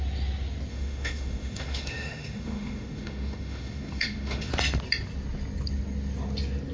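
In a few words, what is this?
spoon on plate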